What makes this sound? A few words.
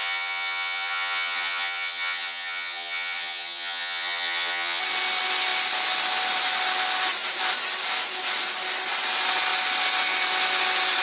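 router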